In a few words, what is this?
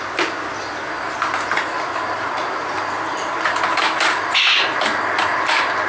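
bird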